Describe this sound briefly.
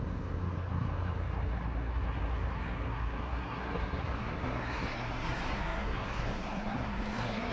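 Steady noise of road traffic passing.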